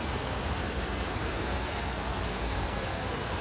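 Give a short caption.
Steady rushing of water cascading down the walls of the 9/11 Memorial reflecting pool into the basin, a continuous waterfall sound.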